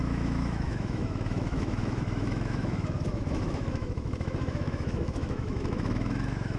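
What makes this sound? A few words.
riding mower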